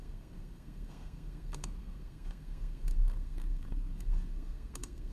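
Computer mouse clicks, a handful of short sharp ones, some in quick pairs, over a steady low hum.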